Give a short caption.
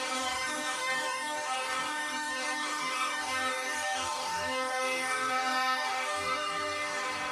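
Trucks' multi-tone air horns sounding in one long, unbroken chord.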